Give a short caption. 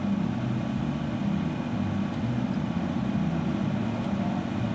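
Heavy diesel truck engines running steadily at low speed with a continuous low rumble.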